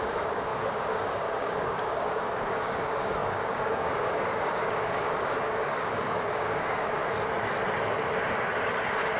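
Distant E5 and E6 shinkansen set running along an elevated line: a steady hum and hiss that grows louder near the end, when a higher steady tone comes in. Faint short high chirps repeat throughout.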